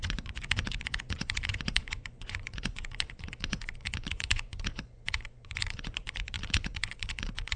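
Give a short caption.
Steady fast typing on a Hexgears M3 mechanical keyboard with Kailh fence linear switches, PBT XDA keycaps, a polycarbonate plate and gasket mounting. The keystrokes come as a dense run of clacks broken by a few brief pauses.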